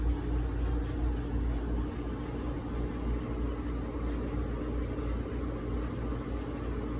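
Steady low background hum, with no clear events standing out.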